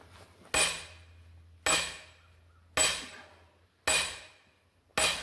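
Sledgehammer striking the steel head of a splitting maul stuck in a hickory round, five sharp metal-on-metal clanks about once a second, each with a brief ring. The maul is being driven deeper into knotty hickory that resists splitting.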